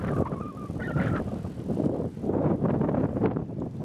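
Loud, rushing outdoor noise that swells and falls: wind buffeting the phone's microphone, mixed with road traffic.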